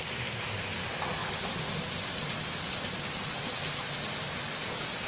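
Heavy rain falling steadily on a wet yard and puddles, a continuous even hiss.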